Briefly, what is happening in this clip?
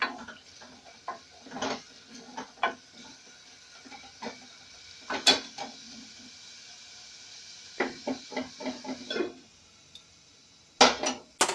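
Wooden spoon stirring and knocking against an aluminium cooking pot over a steady sizzle of thick tomato-and-spice beef stew.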